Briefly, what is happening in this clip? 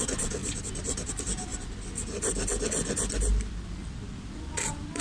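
Pencil scratching on paper in fast back-and-forth shading strokes.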